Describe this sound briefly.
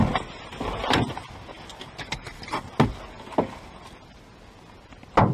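A pickup truck's door and the gear in its cab being handled: several separate sharp knocks and thumps.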